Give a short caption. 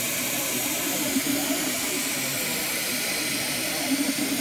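Ultimaker 2 3D printer printing: a steady whir of its fans.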